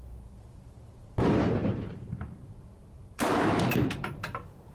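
Two rifle shots from an AR-15 with a 16-inch heavy bull barrel firing 55-grain full metal jacket rounds, about two seconds apart, each with a ringing tail. A few short sharp clicks follow the second shot.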